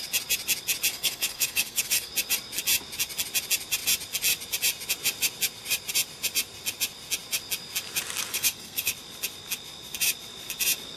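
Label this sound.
insects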